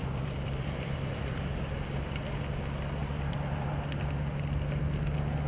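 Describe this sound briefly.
Steady low hum of road traffic on the highway alongside the trail.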